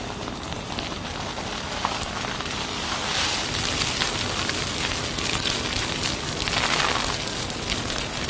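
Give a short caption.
Wildfire burning through trees and brush: dense crackling and popping of burning vegetation over a steady rush of flame.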